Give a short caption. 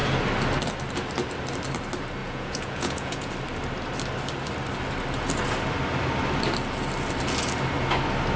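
Kitchen knife working through a flathead fish on a plastic cutting board over a steady background hum.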